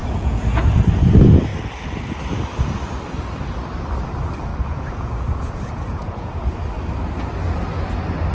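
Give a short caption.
City street traffic noise: a steady low rumble of vehicles.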